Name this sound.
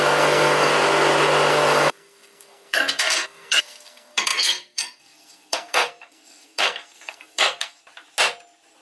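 power tool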